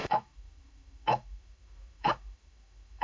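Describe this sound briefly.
A brief rustle of nylon sleeping-bag fabric.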